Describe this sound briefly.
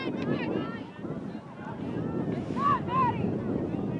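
Wind buffeting the microphone on an open sports field.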